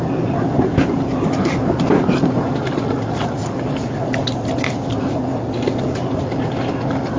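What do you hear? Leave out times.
Eating sounds from a person eating rice and cooked greens by hand.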